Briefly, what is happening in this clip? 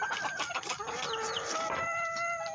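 Bantam chickens clucking and chirping as they feed.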